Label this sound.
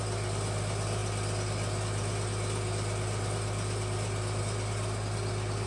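pellet machine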